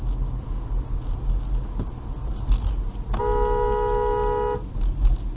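Car horn sounding two tones at once, held for about a second and a half around the middle, over the steady low rumble of engine and road noise inside a moving car. It is a warning honk at a vehicle cutting in ahead.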